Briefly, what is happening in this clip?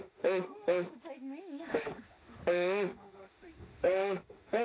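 Raised voices calling out in short bursts.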